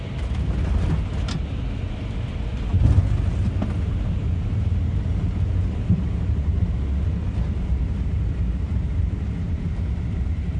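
Airliner landing heard from the cockpit: a low rumble of the wheels on the runway builds about half a second in and grows heavier with a thump about three seconds in, then holds steady through the landing roll, with an occasional knock.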